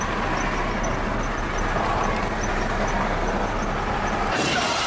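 Steady vehicle noise heard from inside a car's cabin in traffic, with no voices; the noise changes and grows hissier about four and a half seconds in.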